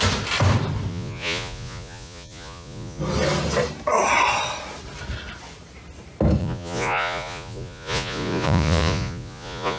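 Oven door and a hot enamelled Dutch oven being handled: a few separate knocks and thumps as the pot is lifted out of the oven and set down on a granite countertop.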